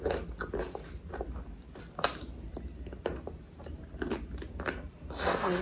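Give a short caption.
A person chewing and biting mouthfuls of butter chicken and rice eaten by hand, with many short, irregular mouth clicks and a few longer, wetter bursts.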